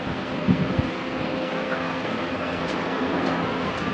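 Steady room background noise with a low mechanical hum, and a couple of soft knocks just under a second in.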